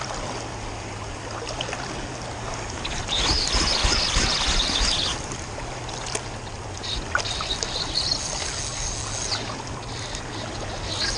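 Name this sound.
river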